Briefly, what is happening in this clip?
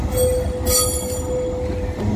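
Lowa ET54 two-car tram running through tight curves, its wheels squealing on the rails with a steady high tone.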